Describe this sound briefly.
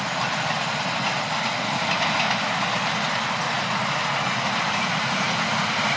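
Long passenger train running along the line, a steady rumble of wheels and coaches.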